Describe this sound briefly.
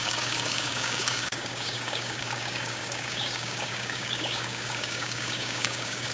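Water trickling and splashing steadily from a small filtered pond, with many small drip-like ticks and a low steady hum underneath.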